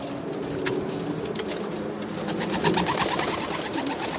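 Domestic pigeons cooing in a loft, with a few short wing flaps.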